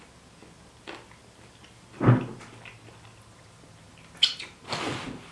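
People chewing and biting into toasted BLT sandwiches, with small clicks, a louder short sound a little over one and a half seconds in, and a sharp sound and a short noisy one near the end.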